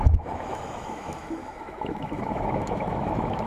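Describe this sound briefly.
Muffled underwater noise heard through a GoPro's waterproof housing.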